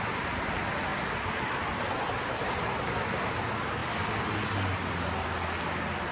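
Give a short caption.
Highway traffic noise.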